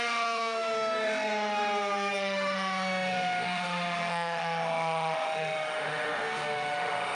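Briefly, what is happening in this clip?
Federal Signal Model 5 outdoor warning siren sounding a loud, sustained blast of several tones together, its pitch sliding slowly and steadily downward.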